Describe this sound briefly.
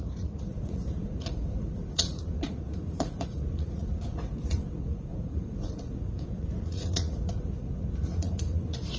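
Foam adhesive dimensionals being peeled one at a time off their paper backing sheet and pressed onto small paper pieces: scattered sharp paper ticks and crackles.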